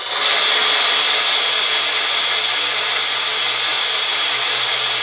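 Electric hydraulic pump of an RC truck-mounted crane running steadily, a high whine over a low hum, as the crane boom is raised. It starts about a third of a second in.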